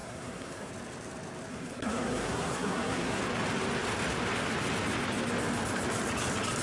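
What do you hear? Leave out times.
Large-scale garden railway train passing close by.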